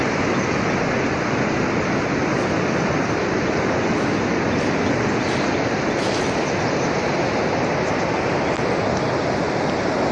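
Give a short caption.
Steady rushing noise of a swollen river in flood.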